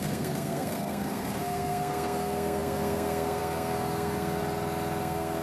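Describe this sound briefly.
Wood chipper's small petrol engine running steadily.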